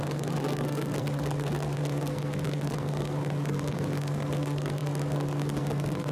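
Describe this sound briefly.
Single-engine Cessna's piston engine and propeller droning steadily, heard from inside the cabin.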